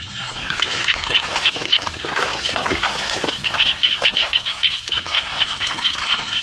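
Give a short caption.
Bare feet splashing and squelching step by step through a shallow, muddy water channel, over a steady high-pitched chorus of calling animals.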